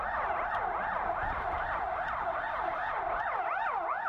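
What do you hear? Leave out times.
Siren wailing rapidly up and down, several sweeps overlapping.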